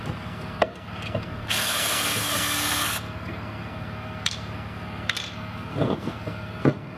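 Cordless drill-driver spinning out a stainless steel sponson screw in one steady run of about a second and a half, followed by a few sharp clicks.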